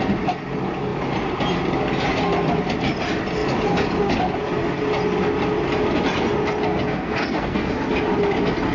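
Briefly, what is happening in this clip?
Large excavator travelling on its steel crawler tracks: continuous grinding and clanking of the track links over the rollers and sprocket, with a steady hum from the drive.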